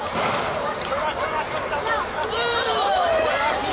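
Distant shouting from players and onlookers calling out across an open rugby league field, with no clear words. The loudest calls come in the second half.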